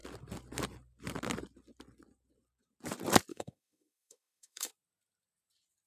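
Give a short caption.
Irregular rustles, scrapes and knocks in and around a wire bird cage holding a Javan myna, coming in short separate bursts with gaps between them.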